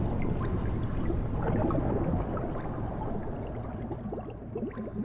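Water sloshing and gurgling, with many small bubbly pops and drips, fading out gradually.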